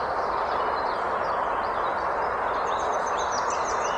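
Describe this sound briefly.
Mountain stream rushing steadily over rocks, with small songbirds singing high above the water.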